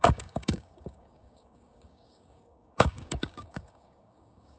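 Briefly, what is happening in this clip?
Axe splitting fresh American persimmon rounds on a chopping block.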